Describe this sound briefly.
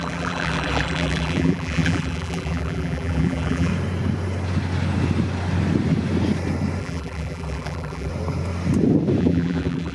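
Caterpillar Challenger MT875C tracked tractor's diesel engine running steadily under load while pulling a heavy cultivator through stubble.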